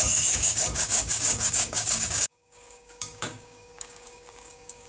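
Raw potato being grated by hand on a grater into a bowl: a quick run of even rasping strokes that cuts off about two and a half seconds in. After it comes a quiet stretch with a faint steady hum and a few light clicks of a spatula mixing grated potato and eggs in a glass bowl.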